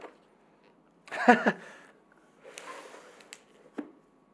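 Paper rustling as pages of a large hardcover book are handled and turned, with a few light clicks. About one and a half seconds in comes the loudest sound, short and falling in pitch.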